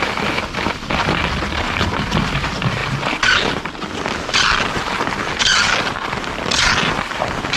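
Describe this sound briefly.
Skis sliding over packed-powder snow, with wind on the microphone.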